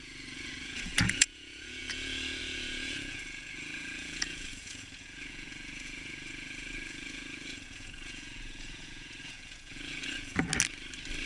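Off-road motorcycle engine running steadily at trail speed, with sharp knocks and clatter from the bike jolting over bumps, a couple near the start and two near the end.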